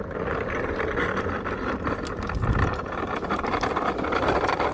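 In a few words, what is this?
engine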